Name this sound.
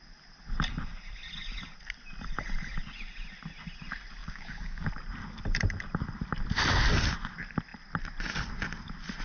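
fish splashing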